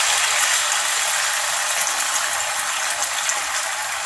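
Ginger-garlic paste sizzling in hot oil in a frying pan: a steady hiss that slowly dies down.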